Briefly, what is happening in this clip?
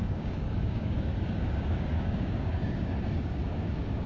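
Freight train cars rolling past with a steady, dense rumble.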